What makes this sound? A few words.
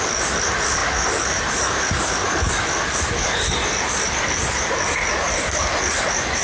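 insect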